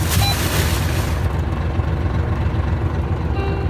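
Hino Profia truck's diesel engine idling with a steady low rumble in the cab. Just after the start a knock and a loud burst of air hiss lasting about a second and a half, typical of the truck's compressed-air system venting; a faint short beep near the end.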